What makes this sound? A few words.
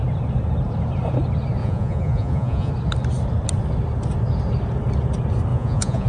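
ambient noise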